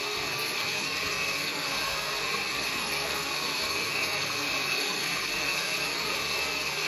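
Electric stand mixer running steadily at high speed, whisking eggs in its steel bowl to break them up and froth them.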